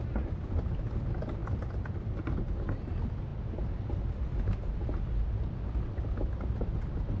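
Pride Go-Go LX four-wheel mobility scooter rolling along a wooden pier deck: a steady low rumble with scattered light clicks and knocks as the tyres cross the planks, mixed with wind on the microphone.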